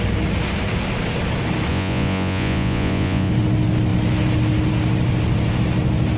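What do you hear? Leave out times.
Vehicle running at road speed, heard from inside the cabin: a steady low engine and road hum with a constant hiss of tyres on the wet road and rain on the windshield.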